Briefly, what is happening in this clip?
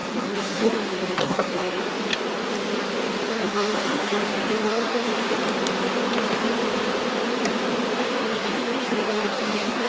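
Steady hum of a honey bee colony buzzing over its open hive box, with a few short sharp clicks as the frames are worked.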